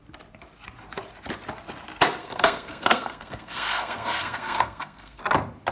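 Cardboard box being opened by hand and a clear plastic blister tray slid out of it: scraping and rubbing of card, then several sharp snaps and a run of crinkling from the stiff plastic, with a knock near the end as the tray is set down on a wooden table.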